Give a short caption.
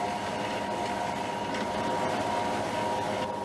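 Metal-cutting bandsaw running with a steady motor hum while its coarse-tooth blade is fed slowly down through a metal bracket blank.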